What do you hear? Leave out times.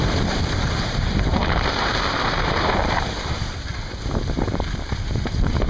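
Wind rushing over the microphone at skiing speed, mixed with the hiss and scrape of skis turning on packed, groomed snow.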